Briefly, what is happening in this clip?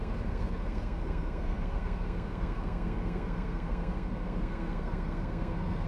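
Heavy farm machinery engine running steadily, a continuous mechanical drone with a low hum and no breaks.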